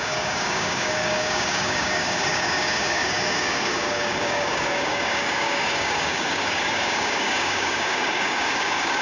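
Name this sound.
passenger train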